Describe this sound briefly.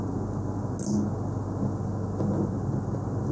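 Small neodymium magnet balls clicking against each other as a pentagon of buckyballs is pressed onto a larger pentagon and squeezed into shape: a few sharp clicks.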